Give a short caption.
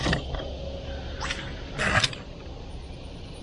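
Casting and handling noises from a light spinning rod and reel.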